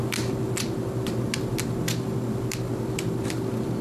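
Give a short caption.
Scissors snipping through the HD lace of a closure wig along the hairline.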